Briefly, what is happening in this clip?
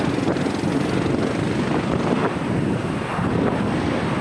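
Steady rushing rumble of a low-flying jet airliner on approach, with wind on the microphone.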